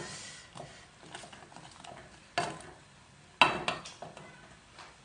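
A spoon stirring chocolate pudding mixture in a metal saucepan, scraping and knocking against the pan several times, the strongest strokes about two and a half and three and a half seconds in.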